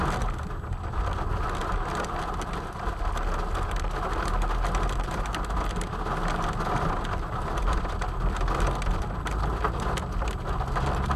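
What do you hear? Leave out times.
Heavy rain drumming on the car's roof and windscreen, heard from inside the cabin, with the car's engine and tyres on the wet road underneath.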